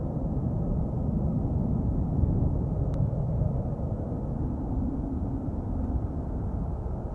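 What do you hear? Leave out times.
Distant McDonnell Douglas MD-83 airliner after takeoff.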